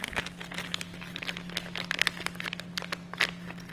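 Plastic parts bag crinkling irregularly as hands work small rubber and metal parts of a valve repair kit around inside it, over a faint steady low hum.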